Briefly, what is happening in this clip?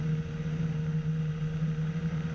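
Engine and pusher propeller of an inflatable-hulled microlight flying boat droning steadily in flight, over a constant rushing noise.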